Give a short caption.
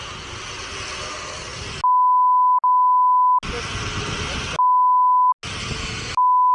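Censor bleeps.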